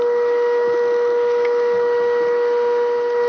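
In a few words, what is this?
lathe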